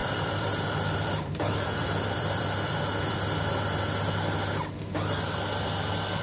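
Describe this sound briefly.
Electric mini food chopper with a glass bowl and a press-down motor top running steadily, puréeing vegetables.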